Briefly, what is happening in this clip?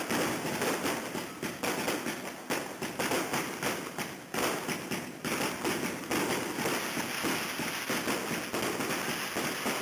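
Firecrackers going off in dense, rapid succession, with the cracks overlapping into an unbroken crackle that does not let up.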